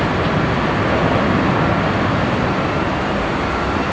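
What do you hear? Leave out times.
Boeing 747-400's four Rolls-Royce RB211 turbofans at takeoff climb power.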